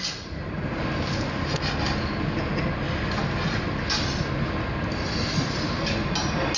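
Metal spatula and fork clicking and scraping on a steel teppanyaki griddle as egg is chopped and pushed around, over a steady sizzling hiss from the hot plate.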